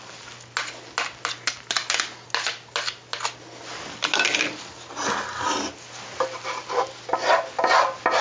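A silicone spatula scraping thick cream sauce out of a nonstick electric skillet, with a run of short irregular scrapes and knocks and a few longer strokes.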